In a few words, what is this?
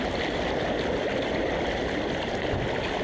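stream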